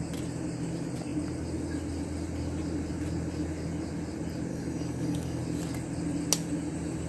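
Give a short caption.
A steady low mechanical hum, like a motor running, with a few steady tones in it, and insects chirping faintly high above it. A few faint clicks come and go.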